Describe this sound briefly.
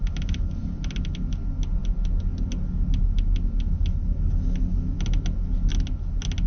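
Detent clicks of a Garmin G1000's small FMS knob being turned in quick runs to spell out a waypoint name, over a steady low hum.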